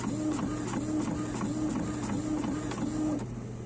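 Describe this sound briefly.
Epson XP-255 inkjet printer printing, its print head running back and forth in a quick, even rhythm.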